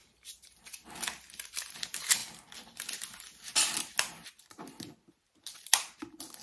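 Clear plastic wrapping on an embossing folder being picked at and torn open by hand: a sparse string of soft crinkles and small tearing rustles, a few sharper ones among them, with short pauses.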